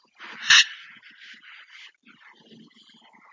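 A single short, sharp burst of laughter from a person about half a second in, followed by only faint sound.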